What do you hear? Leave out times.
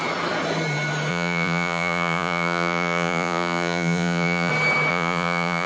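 Royal commercial upright vacuum cleaner running over carpet: a steady motor hum with a high, screaming whine on top. The level rises and falls a little as the vacuum is pushed back and forth.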